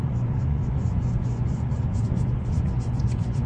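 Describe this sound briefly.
Wet paintbrush rubbing over watercolor-pencil color on paper: soft, irregular scratchy strokes over a steady low hum.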